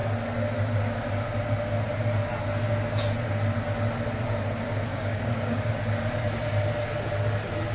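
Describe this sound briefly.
A steady mechanical drone, a constant low hum with a hiss over it, beside a smoking charcoal grill of meat skewers.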